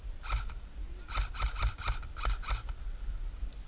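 Airsoft guns firing single shots: one sharp crack a little under half a second in, then an irregular string of about six shots in the middle.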